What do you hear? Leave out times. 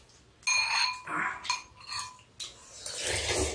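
Metal spoons and chopsticks clinking and scraping against ceramic bowls during a meal: scattered sharp clinks.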